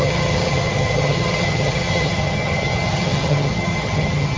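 Airbus ACJ319's IAE V2500 turbofan engines running at taxi power: a steady high whine over a low rumble.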